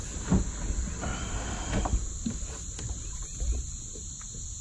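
Dull knocks and a brief scrape from a plastic sit-on-top fishing kayak and the gravel around it as a man climbs out onto the shore: a knock about half a second in, a scrape leading into another knock near two seconds, and a lighter one near four seconds. Under it runs a steady high-pitched drone of insects.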